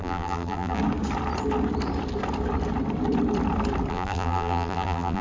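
Bicycle being wheeled along, its mechanism ticking with irregular clicks over a low steady rumble.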